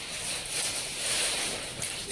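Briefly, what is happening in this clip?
A steel tumbler pressed and twisted into rolled dough on a wooden board, cutting out rounds for gupchup (pani puri). Irregular scraping and rubbing with small clicks, coming and going with each cut.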